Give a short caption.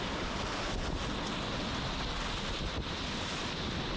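Whitewater of a Colorado River rapid rushing steadily around a kayak, heard close up with some wind on the microphone.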